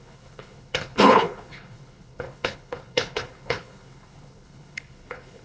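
Chalk tapping and clicking against a blackboard as words are written, in irregular short strokes, busiest about two and a half to three and a half seconds in. A brief voice sound about a second in is the loudest thing heard.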